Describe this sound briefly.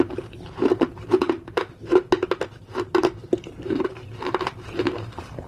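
Close-miked chewing of baked red clay from a miniature clay pot.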